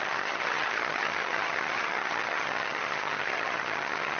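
Large seated audience applauding steadily, a dense even clapping.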